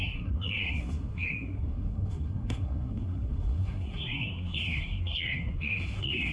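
A small bird chirping repeatedly, short notes that slide down in pitch. The chirps come in two runs, one at the start and one from about halfway to the end, with a pause of a few seconds between them. A low steady rumble runs underneath.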